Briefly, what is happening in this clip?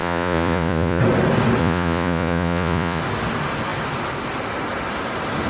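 Twin jet engines of a Ryanair Boeing 737 at climb-out power just after takeoff, a steady rumble.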